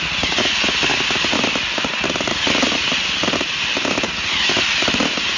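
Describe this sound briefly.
A fireworks display going off continuously: dense crackling and popping.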